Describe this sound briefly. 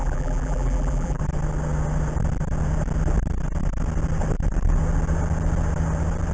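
A car driving on a wet highway, heard from inside the cabin: steady tyre and road noise over a low engine hum.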